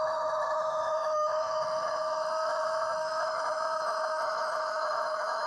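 Black rooster crowing: one very long crow held at a steady pitch, with a brief break under one and a half seconds in.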